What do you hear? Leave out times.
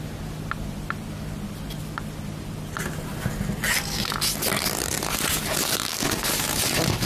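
Foil wrapper of a chocolate surprise egg being torn and crinkled off by hand.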